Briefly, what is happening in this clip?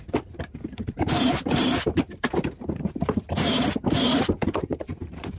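Yellow one-handed bar clamp being worked to hold a portable pocket-hole jig on a pine board.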